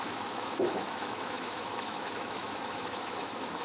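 Squid, pineapple and tomato stew simmering in a nonstick frying pan, a steady bubbling and hiss of the sauce. A brief short sound about half a second in.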